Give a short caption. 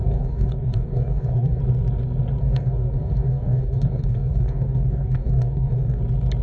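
Steady wind rumble buffeting a bike-mounted action camera's microphone, mixed with tyre and road noise, while cycling at about 15 to 19 mph.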